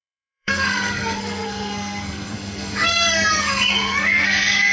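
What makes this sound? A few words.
cat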